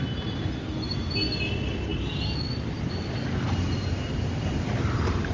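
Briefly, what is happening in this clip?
City road traffic: car and motorcycle engines passing close by, a steady low rumble of engines and tyres.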